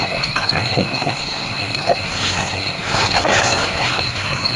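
A hooked carp being reeled in to the bank on a spinning rod: faint water splashing and small scattered clicks, with a couple of sharper ticks in the middle. A steady high-pitched trill runs underneath.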